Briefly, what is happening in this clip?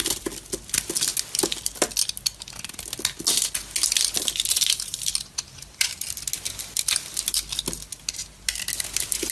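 A small blade cutting and scraping into a bar of soap, repeated crackly strokes as shavings and crumbly chunks break away.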